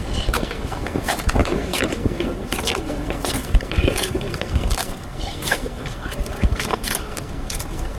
Soundscapes > Urban
20251118 Lanzarote MiaRosalia
Ambience, SoundMap, Urban